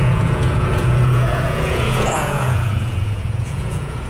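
Motorcycle engine running under way, with road and wind noise; it eases off a little near the end.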